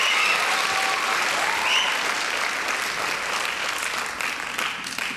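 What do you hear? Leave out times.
Audience applauding, with a few voices whooping over the clapping.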